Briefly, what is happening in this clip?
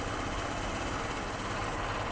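Royal Enfield Thunderbird X's single-cylinder engine running steadily as the motorcycle is ridden, with road noise.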